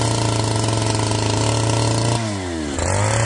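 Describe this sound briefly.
Chainsaw running at high revs, its pitch dropping and picking back up several times.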